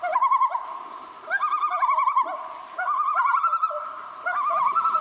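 Bird calls: a wavering, warbling phrase repeated four times, roughly every one and a half seconds.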